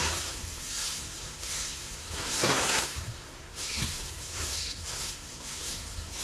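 Dry straw rustling and crackling as it is scooped by hand and dropped onto a woven plastic sack, in repeated strokes about once a second, one louder than the rest a little before the middle.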